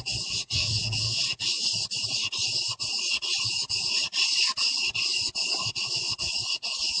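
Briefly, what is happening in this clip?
Steel clipper blade rubbed back and forth on a 1000-grit sharpening waterstone with light pressure.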